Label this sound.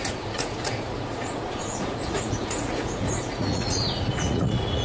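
bird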